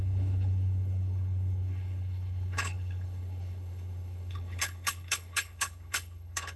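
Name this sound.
hum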